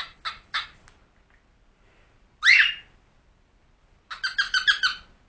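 Cockatiel calling: a run of short, sharp chirps at the start, one loud rising call about two and a half seconds in, and a quick string of chirps near the end.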